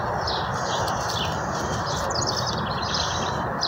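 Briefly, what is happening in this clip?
Songbirds chirping and singing.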